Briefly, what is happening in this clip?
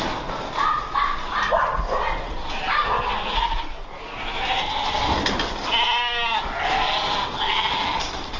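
Blackface sheep and lambs bleating, many calls overlapping.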